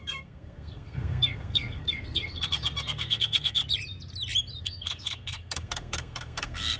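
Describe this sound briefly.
Javan myna (jalak kebo) singing in several long bursts of rapid chattering, dense clicks and whistled notes, with short pauses between bursts.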